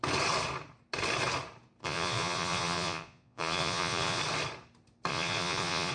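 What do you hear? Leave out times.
Small electric mini chopper grinding raw cauliflower florets into cauliflower rice.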